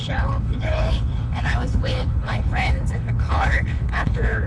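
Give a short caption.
Steady low rumble of road and engine noise inside a moving car's cabin, under a girl's voice talking throughout.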